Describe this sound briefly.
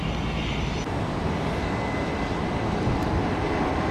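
Jet engine noise.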